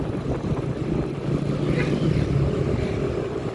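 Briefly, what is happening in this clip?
Motorbike engine running at road speed under wind and road noise, with other traffic around.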